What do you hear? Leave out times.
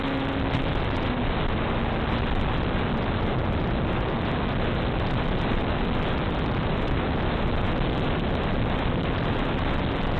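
RC airplane's propeller and airflow heard from the onboard camera: a loud, steady rushing noise with a faint tone that drops and rises in pitch a few times.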